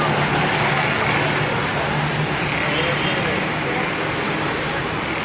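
Road traffic with a motor vehicle engine running close by: a low steady hum over a constant rush of street noise that slowly fades.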